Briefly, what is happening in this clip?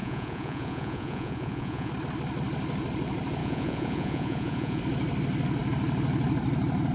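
Cessna T206H Turbo Stationair's turbocharged six-cylinder piston engine and propeller running at low taxi power, a steady low drone.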